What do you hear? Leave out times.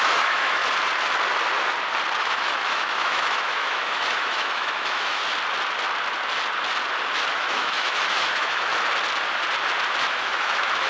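Wind rushing past a Bixler RC plane's onboard camera, with the faint whine of its electric motor and propeller.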